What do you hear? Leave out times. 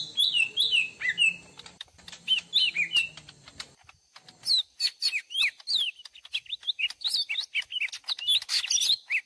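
Two leafbirds (cucak ijo mini) calling back and forth in rapid, sweeping chirps, as if fighting: a mixed lure recording for trapping this bird.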